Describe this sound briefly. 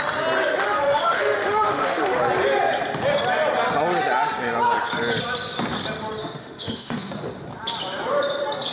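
Voices of people talking during a basketball game, with the thuds of a basketball being dribbled on a hardwood gym floor.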